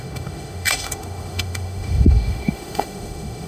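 Handling of an aluminium beer can and a drinking glass: a sharp click about half a second in, a few lighter clicks, and a dull thump a little past the middle.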